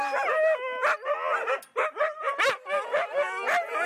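Several Siberian huskies howling and "talking" at once: overlapping, wavering calls that rise and fall in pitch, mixed with short yips and barks.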